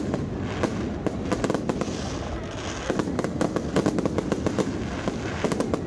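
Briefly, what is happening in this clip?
Fireworks display.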